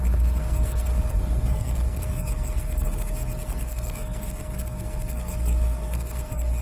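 Room noise picked up by a microphone: a steady low rumble with a faint, constant two-note hum.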